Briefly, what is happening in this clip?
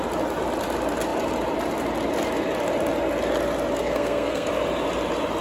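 O gauge model trains running on their track.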